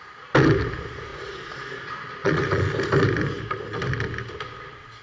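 Ice hockey action at close range: one sharp, loud impact about half a second in, then a couple of seconds of skate blades scraping and scuffling on the ice as players crowd in close, fading toward the end.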